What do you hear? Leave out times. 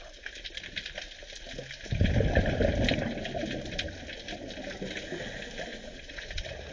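Muffled underwater sound recorded by a diver's camera.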